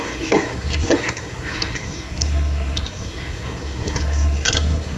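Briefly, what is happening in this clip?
Hands rubbing and rinsing small dried fish in a ceramic bowl of water.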